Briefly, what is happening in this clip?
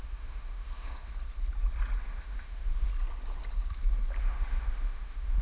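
Fast river water rushing and splashing through shallow rapids around a kayak, heard from a camera on its deck, over a constant low rumble.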